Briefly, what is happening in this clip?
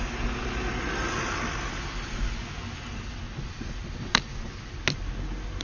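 Car cabin sound while driving on a wet road in rain: steady low engine and road rumble under the hiss of tyres on wet asphalt.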